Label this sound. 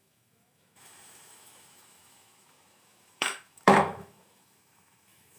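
deep frying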